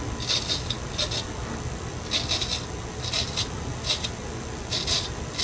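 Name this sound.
straight razor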